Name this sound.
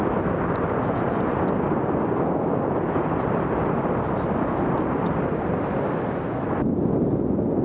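wind noise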